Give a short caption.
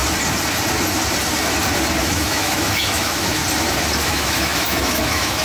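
"Dachs" wood-chip screw conveyor running: the auger turns in its trough and carries the chips along, a steady mechanical rumble with scattered clicks and rattles of chips.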